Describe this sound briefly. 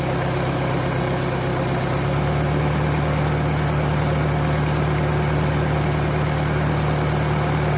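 Miniature railway locomotive's engine running steadily.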